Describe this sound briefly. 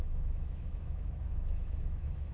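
Scania truck's diesel engine idling, heard inside the cab.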